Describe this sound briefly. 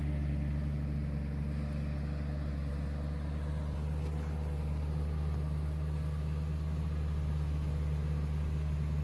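Tractor engine running steadily under load as it pulls a subsoiler through dry stubble ground.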